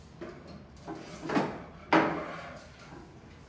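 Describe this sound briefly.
Hammer striking wood.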